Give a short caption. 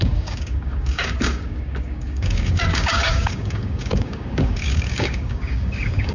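Trials bike hopping and balancing on a steel railway rail: a run of sharp clicks and knocks as the tyres and pedals land on and strike the rail.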